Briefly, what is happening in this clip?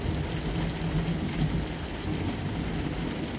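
Thunderstorm: heavy rain hissing steadily while thunder rumbles deep and low.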